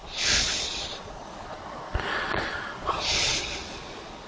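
A man breathes out hard through his nose twice, about three seconds apart. Between the two breaths there is one sharp click.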